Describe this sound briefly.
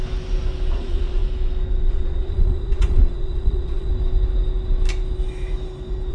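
Y-train diesel railcar running, heard from the driver's cab.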